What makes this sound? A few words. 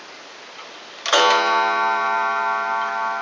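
wall clock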